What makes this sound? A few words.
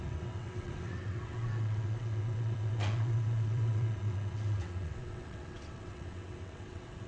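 engine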